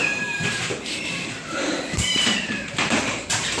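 Young kittens mewing faintly, a few short, thin, high-pitched mews that fall in pitch, with a couple of sharp clicks about two and three seconds in.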